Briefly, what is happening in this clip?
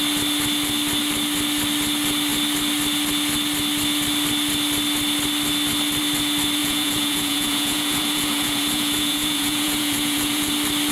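Vacuum cleaner motor running steadily, sucking air through a LEGO vacuum engine with angled valves, with a fast, even rattle from the spinning LEGO engine's moving parts.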